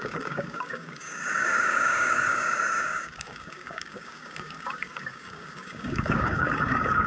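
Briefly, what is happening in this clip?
Scuba diver breathing through a regulator underwater.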